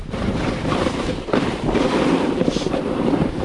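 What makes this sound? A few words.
snowboard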